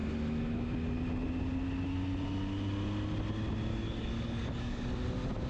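Triumph Tiger 800's three-cylinder engine pulling on the move, its pitch rising slowly and steadily as the bike gathers speed, over a steady rushing noise.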